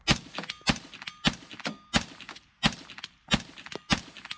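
Semi-automatic .22 WMR (22 Magnum) AR-15 rifle firing a steady string of about eight shots, roughly one every two-thirds of a second.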